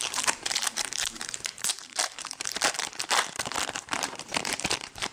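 Foil wrapper of a baseball trading-card pack being torn open and crinkled by hand: a run of irregular, crackly rustling.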